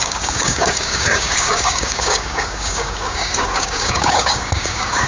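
Two dogs play-fighting, with short irregular dog vocal sounds and scuffling. A single sharp click about four and a half seconds in is the loudest sound.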